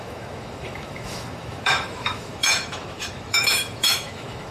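Ceramic plates and metal cutlery clinking as dishes are cleared from a table: a handful of sharp, ringing clinks, spread over the second half.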